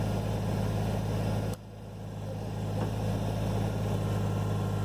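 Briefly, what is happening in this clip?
Kubota BX23S sub-compact tractor's three-cylinder diesel running steadily while its backhoe works.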